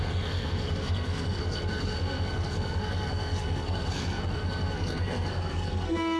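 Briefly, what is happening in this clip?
Diesel locomotive's engine running with a steady, pulsing low rumble.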